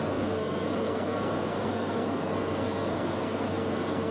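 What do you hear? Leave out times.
Log loader's diesel engine running steadily, heard from inside the operator's cab, with a steady whining tone over it.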